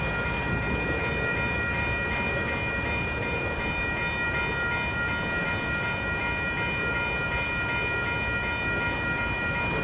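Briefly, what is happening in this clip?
Empty ethanol tank cars of a freight train rolling past at close range, a continuous steady rumble of wheels on rail. A steady high-pitched tone rings over it the whole time.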